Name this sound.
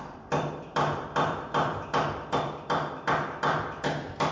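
hammer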